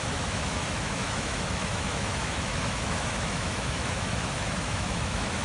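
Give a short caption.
Flood-swollen creek and waterfall rushing: a steady, dense wash of whitewater noise, heaviest in the low end.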